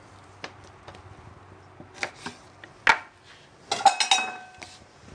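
Kitchen knife on a wooden cutting board while the wings are cut off a whole raw chicken: a few scattered knocks, the loudest about four seconds in with a short metallic ring.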